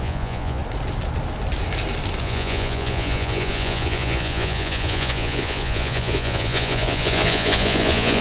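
Steady rumble and hiss of a homemade gyro-balanced one-wheel skateboard's go-kart wheel rolling over asphalt. The hiss grows louder through the second half, with a few sharp clicks.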